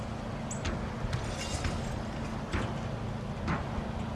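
A steady low mechanical hum with about five short, sharp clicks or creaks at irregular intervals.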